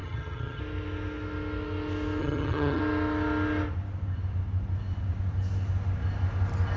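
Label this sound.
train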